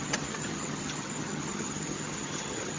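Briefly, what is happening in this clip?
Insects chirring with a steady high-pitched tone, with a few faint clicks along the way.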